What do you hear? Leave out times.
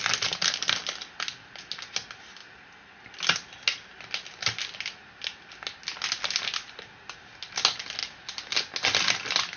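Crinkling and crackling of a foil chip bag being handled and pressed through a small battery-powered heat bag sealer, coming in repeated bursts with short pauses between them.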